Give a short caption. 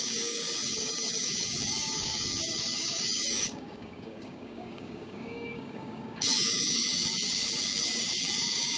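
Electric tattoo machine buzzing steadily at a high pitch as the needle works ink into skin.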